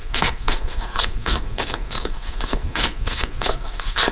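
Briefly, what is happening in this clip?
A tarot deck being shuffled by hand: a continuous run of quick, crisp card clicks and slaps as cards are pulled through the deck.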